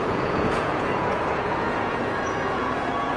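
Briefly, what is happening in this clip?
A military convoy of Humvees and cargo trucks driving past, a steady mix of engines and tyre noise that swells several times as vehicles pass close by.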